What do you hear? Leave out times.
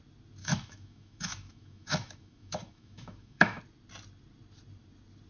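Chef's knife slicing and chopping a red cayenne pepper on a wooden cutting board.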